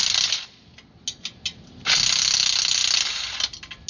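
DeWalt cordless driver turning a socket on an extension against the bolts of an old trailer tongue jack, removing them. It runs in two bursts: one at the start lasting under a second, and a longer one of about a second just past the middle.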